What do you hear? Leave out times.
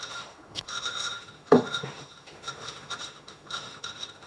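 Ice cubes clinking against a glass as an iced latte is stirred with a straw.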